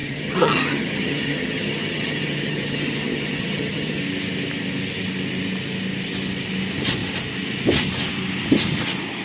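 A steady low motor hum throughout, from an unseen engine. From about seven seconds in come irregular thumps and knocks as someone jumps on the trampoline mat beside the camera.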